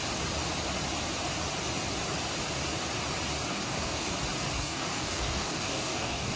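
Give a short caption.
Steady rush of water from a cascading mountain stream, an even noise with no breaks.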